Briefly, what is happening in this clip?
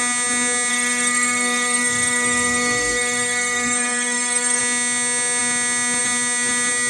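Simplex 4051 24-volt DC fire alarm horn sounding continuously with a loud, steady buzzing tone.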